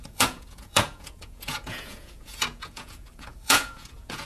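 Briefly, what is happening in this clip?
A stamped-metal motherboard I/O shield being pressed into a PC case's rear opening: about six sharp metallic clicks and snaps as its edges and corners seat.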